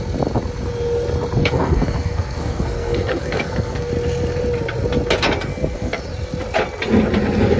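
JCB backhoe loader's diesel engine running steadily under load as the backhoe digs and swings, with several sharp knocks and clatter from the bucket and soil and stones falling into the tractor trolley, the loudest a little past halfway.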